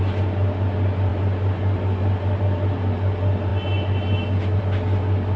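Steady low machine hum with a constant pitch, and a few faint light clicks.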